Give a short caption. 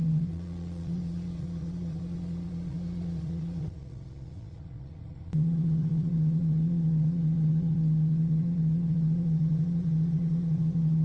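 Engine of a tracked digger derrick running steadily while its hydraulic auger is worked.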